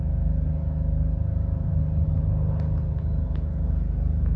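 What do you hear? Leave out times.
Steady low rumble with a constant motor-like hum, of the kind made by distant engines or road traffic.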